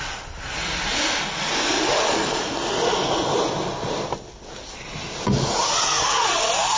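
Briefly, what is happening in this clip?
Dark jacket sleeve rustling and brushing against the phone's microphone while an arm reaches into a wooden nesting box to pick up eggs.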